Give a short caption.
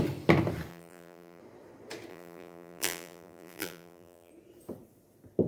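Series of sharp clicks and knocks from a curtain being handled: four quick clacks.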